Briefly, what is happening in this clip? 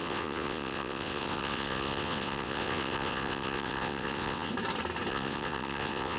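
Turbocharged 350 small-block Chevy V8.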